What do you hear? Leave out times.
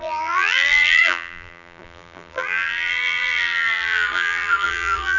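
Domestic cat giving two long, drawn-out yowls.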